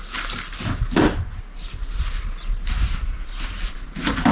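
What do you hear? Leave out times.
A hoe chopping and scraping through loose dirt and stones.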